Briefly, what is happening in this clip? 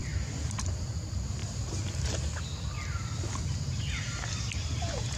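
Outdoor ambience: a steady low rumble.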